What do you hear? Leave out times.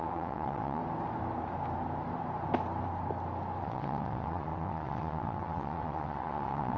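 Steady city street noise, mostly road traffic.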